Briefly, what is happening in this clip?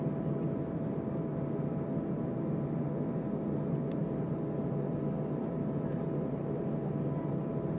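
Jet airliner's engines heard from inside the cabin, running steadily with a low hum and thin whining tones.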